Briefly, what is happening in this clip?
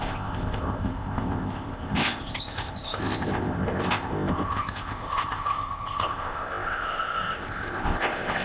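A narrow-gauge tramcar running along the track: a steady rumble and hiss with scattered sharp clicks.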